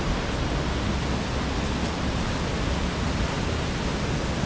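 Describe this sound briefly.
Mountain stream water flowing, a steady unbroken rush.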